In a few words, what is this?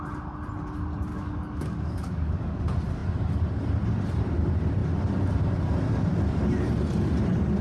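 tram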